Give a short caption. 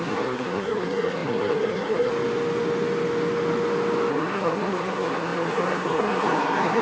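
Street traffic noise with a car passing.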